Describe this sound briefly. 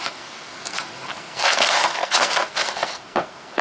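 Cardboard carton handled and opened.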